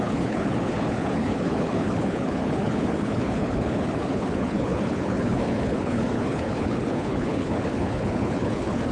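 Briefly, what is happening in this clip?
Steady rushing of muddy floodwater: an even, unbroken wash of noise with no separate splashes or other events standing out.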